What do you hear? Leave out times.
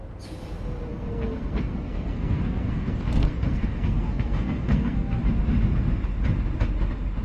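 Passenger train rumbling along the tracks, its wheels clacking over rail joints.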